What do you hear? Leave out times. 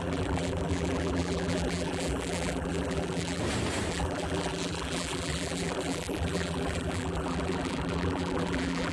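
Freight train cars (boxcars, tank cars and covered hoppers) rolling past close by: a steady, loud rumble of steel wheels on the rails with constant clatter.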